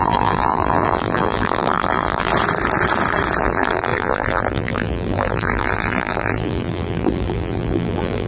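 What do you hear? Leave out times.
Water poured in a thin stream into a plastic mug over a tea bag and spoon.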